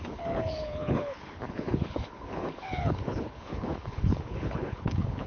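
Skis swishing and crunching through deep snow in uneven strides, with a couple of short squeaky tones in the first half.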